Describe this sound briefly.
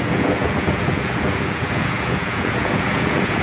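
Ocean surf breaking and washing over rocks along the shore, a steady rushing, with wind buffeting the microphone.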